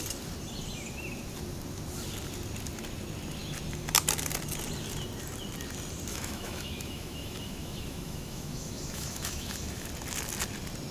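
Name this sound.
frying fish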